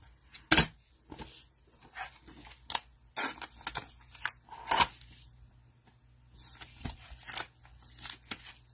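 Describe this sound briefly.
Gloved hands handling trading cards, with scattered soft clicks and rustles as the cards slide and are sleeved.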